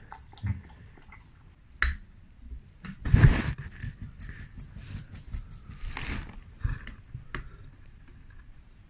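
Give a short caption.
Scattered clicks, taps and scrapes of hands working metal engine parts, the piston pin being pushed through the little-end bearings of a Honda QR50's two-stroke top end with the cylinder barrel in hand.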